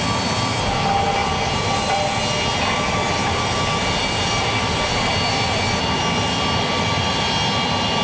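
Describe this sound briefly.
Jet turbine noise running steadily with a loud rumble and a high, constant whine.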